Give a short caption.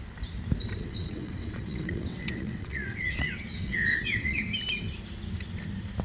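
Wild songbirds singing.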